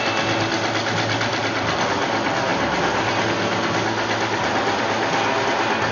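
Pedestal-mounted power shear running and cutting sheet steel, its reciprocating blade chattering quickly and evenly as a thin strip is trimmed from the edge of a car door skin.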